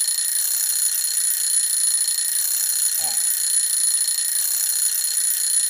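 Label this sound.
alarm clock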